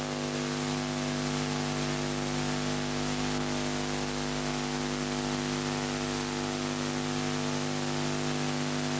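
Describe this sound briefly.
Steady electrical hum of several held tones over a faint hiss, with no change in level or pitch.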